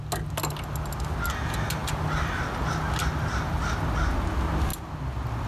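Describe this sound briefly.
Scattered metallic clicks and knocks of hand tools working the timing belt tensioner and its bolt, over a steady low hum.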